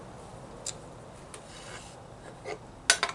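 Hands handling a pepper pod close to the microphone: a few faint clicks and light rubbing, with a short cluster of sharper clicks near the end.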